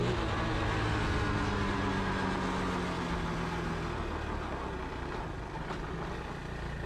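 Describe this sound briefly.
Engine of a 50cc four-stroke single-cylinder mini bike, a Chinese Honda Monkey replica, running under way. The engine note holds and sags slowly, fades lower as the bike eases off.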